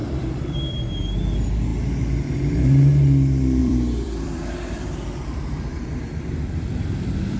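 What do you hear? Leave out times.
Several cars driving past one after another, their engines revving as they pull away.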